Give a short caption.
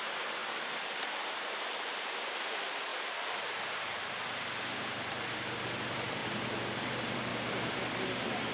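Manai Falls, a waterfall plunging into the gorge pool, making a steady, even rush of falling water.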